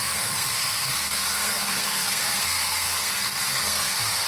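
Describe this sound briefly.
Small electric mini chainsaw running steadily with its chain cutting into a block of wood.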